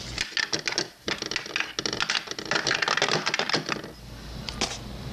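Quick, irregular clicks and taps of hard plastic Play-Doh toy pieces being handled, coming in clusters and thinning out near the end.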